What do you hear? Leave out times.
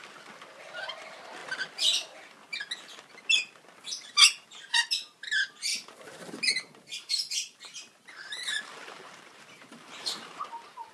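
Rainbow lorikeets calling: a run of short, shrill screeches and chattering calls at irregular intervals, some sliding up or down in pitch.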